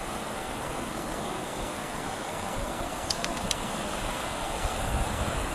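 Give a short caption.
Surf washing steadily onto a sandy beach.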